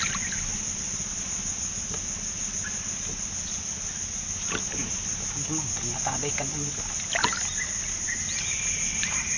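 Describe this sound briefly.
Steady high-pitched insect chorus, like crickets trilling, with a few sharp clicks and small knocks.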